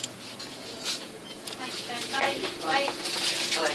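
Indistinct background voices in a shop, starting about halfway through, over a low steady hum, with a few light clicks early on.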